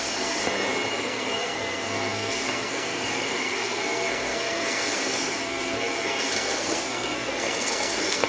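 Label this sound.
vacuum cleaner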